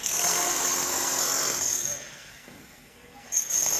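A power tool running in two bursts: one lasting nearly two seconds, starting just after the beginning, and a shorter one near the end, with a high-pitched hiss over a rougher grinding noise.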